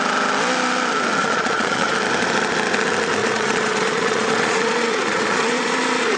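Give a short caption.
Small homemade V4 engine running steadily.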